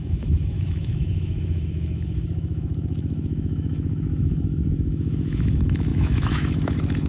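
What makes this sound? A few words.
engine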